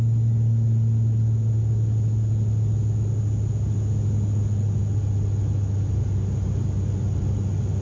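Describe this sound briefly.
Cabin noise of an ATR turboprop airliner in the climb: a loud, steady propeller drone.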